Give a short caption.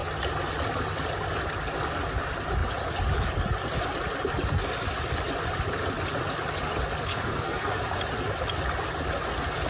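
Shallow stream running and trickling over rocks, a steady rush of water.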